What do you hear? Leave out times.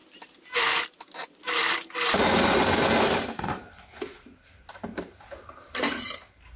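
Janome electric sewing machine stitching in stop-and-go runs.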